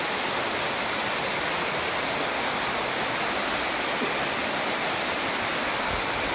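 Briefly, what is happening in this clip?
Falling and rushing water of a waterfall and rocky rainforest creek: a loud, steady, even rush.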